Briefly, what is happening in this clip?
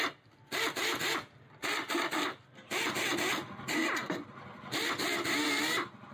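Power spoke-nipple driver whirring in short, rapid bursts as spokes are run into a motorcycle wheel rim.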